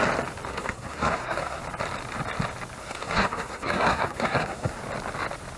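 Plastic sack of soil rustling and crinkling in irregular bursts as it is grabbed and handled.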